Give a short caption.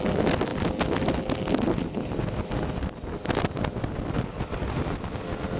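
Two-stroke Lambretta scooter engine running at road speed, mostly buried under heavy wind noise on the microphone, its faint tone rising and falling a little.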